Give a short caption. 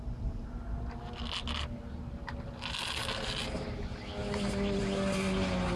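Small plastic toy trucks pushed and scraped through dry sand in several short bouts, grainy scraping over a low rumble.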